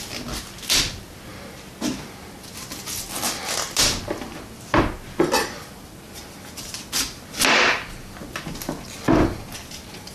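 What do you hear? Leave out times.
Kitchen knife cutting a head of cauliflower on a plastic cutting board: irregular knocks and crunches of the blade through the florets and onto the board.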